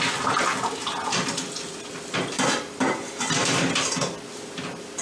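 Metal pot and colander clattering in a stainless steel kitchen sink, with two sharp knocks about two and a half and three seconds in.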